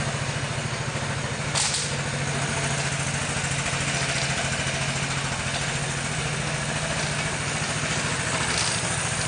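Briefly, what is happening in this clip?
2013 Vespa GTS 300 Super's single-cylinder four-stroke engine idling steadily, with an occasional light click.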